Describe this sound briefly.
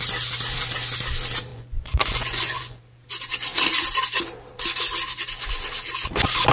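Sandpaper rubbed by hand over a WW1/WW2 Browning machine-gun oiler's metal can, in spells of strokes with short pauses between.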